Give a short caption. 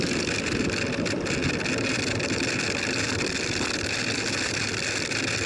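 Steady wind rushing over the microphone of a camera on a moving bicycle, with the rolling rumble of the tyres on the tarmac road.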